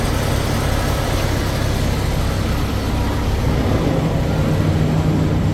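Kenworth T680 semi-truck's diesel engine idling with a steady low rumble, which grows a little stronger about two-thirds of the way through.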